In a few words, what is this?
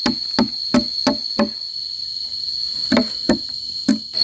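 wood striking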